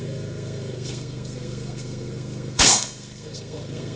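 A single shotgun shot about three quarters of the way in, sharp and loud with a short ringing tail, over a steady low hum.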